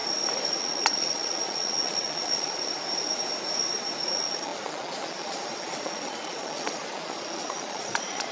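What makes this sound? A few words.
insect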